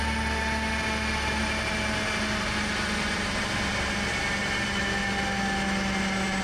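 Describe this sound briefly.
Car running on a rolling-road dynamometer as the wheels and rollers slowly wind down.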